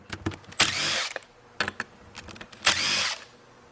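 Cordless drill/driver backing screws out of the top of an Espar D5 heater's housing, running twice for about half a second each time with a whine that rises and falls. Small clicks come between the runs.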